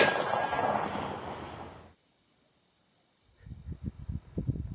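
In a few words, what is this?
air rifle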